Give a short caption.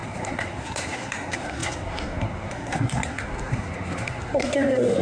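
Small plastic candy wrappers being torn open and crinkled by hand, with scattered clicks and taps of handling on the table over a low steady hum.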